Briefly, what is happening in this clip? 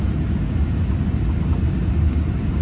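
Cabin noise of a Boeing 787-8 taxiing, heard from inside beside its Rolls-Royce Trent 1000 engine: a steady low rumble.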